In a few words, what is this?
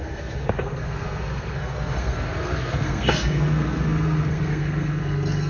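scooter engine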